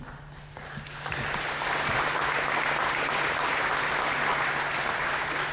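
Audience applauding, swelling about a second in and dying away near the end.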